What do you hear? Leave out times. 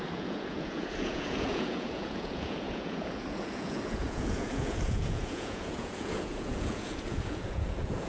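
Sea waves washing against a rocky shoreline, with strong gusty wind buffeting the microphone in irregular low rumbles.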